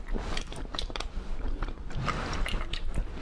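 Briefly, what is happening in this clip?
Close-miked eating of spicy stir-fried sea snails and shellfish: wet chewing and sucking meat from the shells, with many sharp clicks throughout.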